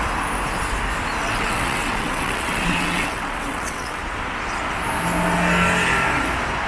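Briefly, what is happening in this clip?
Shallow stream water rushing steadily over a rocky bed.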